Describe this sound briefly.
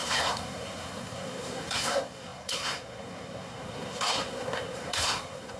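A spatula scraping and knocking against a metal wok as chicken and vegetables are stir-fried.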